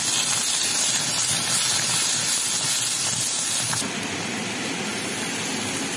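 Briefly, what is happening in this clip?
Chopped onion and garlic dropped into hot oil in a frying pan, sizzling and hissing.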